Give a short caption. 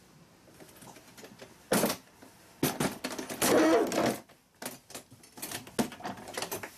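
Hard plastic toolbox and cart being handled: lids, latches and parts knocking and clattering in irregular clicks and thumps.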